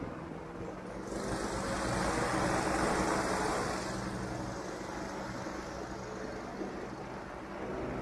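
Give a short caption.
Airboat engine and propeller running steadily.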